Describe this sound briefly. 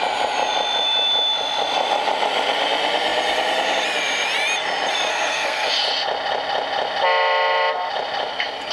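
Simulated diesel engine sound from a 1/14-scale RC wheel loader's sound module, running with the revs rising and falling several times as it works.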